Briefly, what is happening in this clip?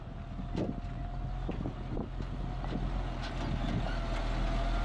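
Caterpillar 3126 turbo diesel in a 1998 GMC C7500 dump truck, running as the truck drives. It grows louder as the truck comes closer, with a wavering whine over the engine hum.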